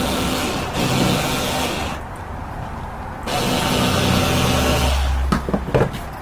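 Bosch IXO cordless screwdriver with its rotary cutter attachment, its motor whirring in three short runs as it cuts through oilcloth, stopping briefly between runs. A few light knocks follow near the end.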